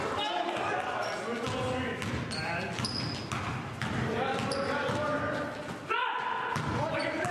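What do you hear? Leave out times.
Basketball game play in a large echoing gym: a ball dribbled and bouncing on the court floor, mixed with players' voices calling out.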